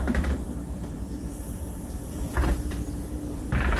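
Wet bell peppers and tomatoes being handled and set down on a baking tray: three short knocks and rubs, one just after the start, one at about two and a half seconds and one near the end.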